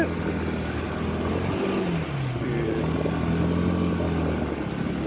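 Motorcycle engine running under way, its pitch dropping about two seconds in and rising again a second later as the revs come down and pick back up. A brief voice sound right at the start.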